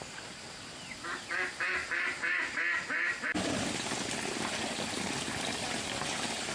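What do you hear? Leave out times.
A duck quacking: a quick run of about six quacks.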